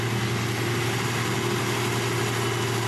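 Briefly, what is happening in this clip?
Dresser 850 motor grader's diesel engine running steadily as the grader pushes clay with its blade.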